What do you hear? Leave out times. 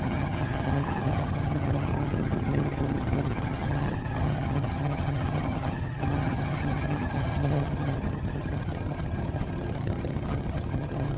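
1999 Yamaha R6's 600 cc inline-four running steadily at idle through an aftermarket BOS exhaust silencer. It comes in suddenly and holds an even pitch with no revving.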